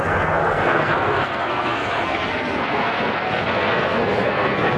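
Four Blue Angels F/A-18 Hornet jets flying over in close diamond formation: a loud, steady jet roar, with a whine that falls in pitch during the first second or two as they pass.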